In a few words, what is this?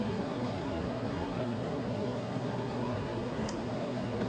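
room hum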